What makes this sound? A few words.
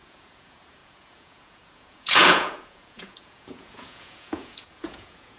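coil gun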